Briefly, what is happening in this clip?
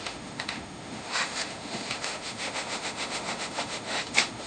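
A cloth rag being handled and laid down on wooden boards: a run of faint, irregular rubbing and scraping strokes with a few short sharp clicks.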